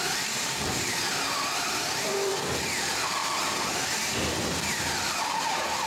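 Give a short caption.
Cordless drill with an auger bit boring into timber for a lock mortice.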